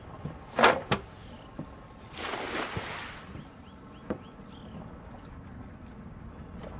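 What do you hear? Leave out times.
A shad cast net thrown from a boat.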